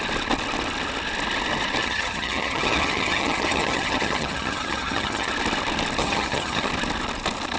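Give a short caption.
Onboard sound of a small electric 4x4 RC car (Revell Lion chassis under a VW Beetle body shell) driving over beach shingle and sand: the motor and drivetrain run loud and harsh under a constant rattle and clatter of the plastic body.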